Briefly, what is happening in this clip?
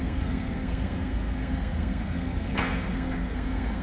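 Steady low hum of an idling vehicle engine on the street.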